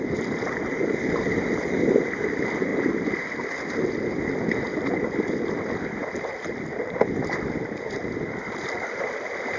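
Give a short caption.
Sea kayak in rough, breaking waves: water rushing and sloshing around the hull in surges, with wind on the microphone.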